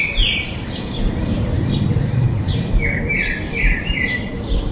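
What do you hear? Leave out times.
Small birds chirping and twittering outdoors: many short, high chirps and quick rising trills all through, faint, over a soft low rumble of background noise that swells now and then.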